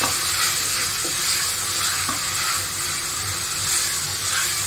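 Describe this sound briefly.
Browned onions and ginger-garlic paste sizzling in hot oil, stirred with a wooden spoon in a metal pot; this is the paste being fried until its raw taste is gone.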